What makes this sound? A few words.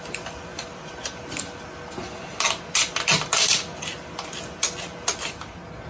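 plastic parts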